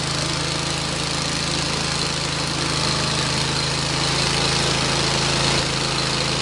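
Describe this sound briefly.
Hud-Son Oscar 36 portable bandsaw mill running steadily, its engine and band blade sawing soft maple, with a steady high whine over the engine note.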